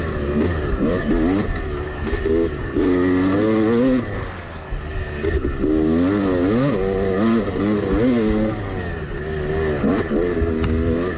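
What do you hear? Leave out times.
Yamaha 250 two-stroke dirt bike engine revving hard as it is ridden fast, its pitch climbing and falling over and over as the rider works the throttle and gears.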